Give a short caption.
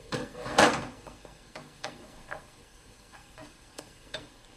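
Plastic spatula scraping and tapping around a non-stick frying pan as runny egg mixture is stirred: light irregular clicks.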